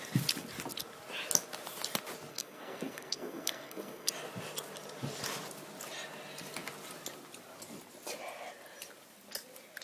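Handling noise from a handheld camera being carried and moved about: scattered clicks, scrapes and rubbing close to the microphone, with faint voices underneath.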